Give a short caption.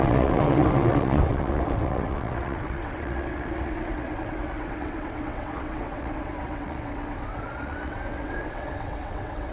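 Interior running noise in the motor coach of a Class 313 electric multiple unit with GEC traction equipment: a steady rumble and hum under way.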